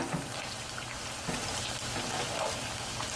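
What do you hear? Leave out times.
Pork pieces frying in hot oil in a pan, a steady sizzle dotted with frequent small pops as they fry toward golden brown and crisp. A wooden spatula stirs them, with a few sharper clicks against the pan.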